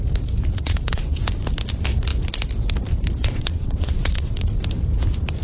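Wood fire crackling in a fireplace: frequent irregular sharp pops and snaps over a low steady rumble.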